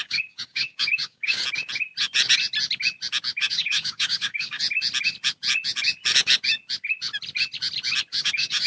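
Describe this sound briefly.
Bird-lure recording of bulbuls calling nonstop.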